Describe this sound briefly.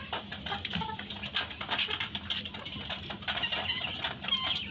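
Flock of chickens clucking and calling, with many short, sharp calls close together and overlapping.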